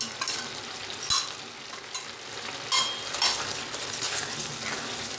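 Spoon and spatula knocking and scraping against a non-stick pan as crumbled khoya is added and stirred into simmering carrot halwa, over a steady low sizzle. Several sharp clicks, the loudest about one and a half seconds in and two more near the middle.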